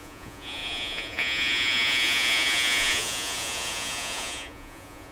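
Vaping: a long airy hiss of air drawn through an e-cigarette tank and blown out as vapour, lasting about four seconds, with one sharp click about a second in.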